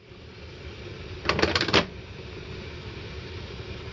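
Wooden kitchen corner-cabinet door being opened: a quick run of five or six clacks about one and a half seconds in, the last the loudest, over a steady low hum.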